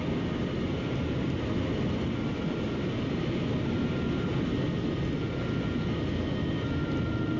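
Steady noise inside a car's cabin driving at speed on a motorway: tyre and road noise with wind and engine, an even rush with no changes.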